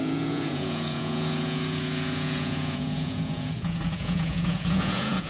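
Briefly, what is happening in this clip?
Sand drag race car engines.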